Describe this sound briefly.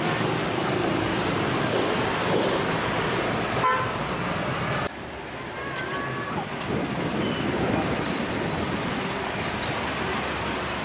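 Heavy UD Trucks dump trucks rolling past and over a railway crossing, with their diesel engines and tyres making a steady loud traffic noise and a couple of short horn toots.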